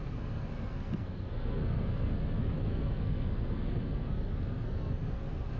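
Steady low rumble inside the cabin of a Mazda CX-5 with its engine running.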